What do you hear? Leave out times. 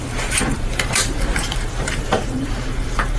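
Scattered sharp clicks and light knocks, about half a dozen.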